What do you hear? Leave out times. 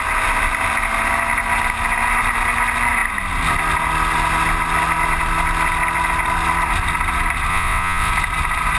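1960 Cooper T-52 Formula Junior's engine racing flat out, heard from the cockpit.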